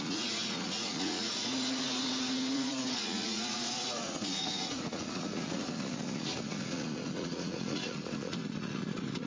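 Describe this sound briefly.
Enduro motorcycle engine running under changing throttle, its pitch rising and falling again and again as the bike is ridden.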